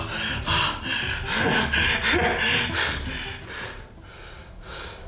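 Hands sweeping and shuffling through loose Yu-Gi-Oh! trading cards scattered on a concrete floor, a rapid papery rustling, with hurried heavy breathing. It quietens about three and a half seconds in as the searching stops.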